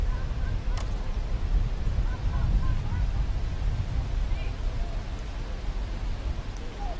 Vilnius, Lithuania, falling acorns
falling acorns in the park